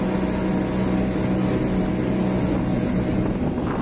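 Motorboat engine running with a steady hum, which weakens near the end as the boat nears the landing.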